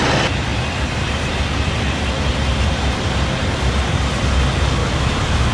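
Steady low rumble of idling vehicle engines in stalled traffic, a tractor-trailer among them.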